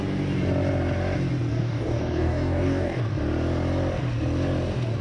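ATV (quad bike) engine running close up while being ridden, its pitch shifting down and back up several times.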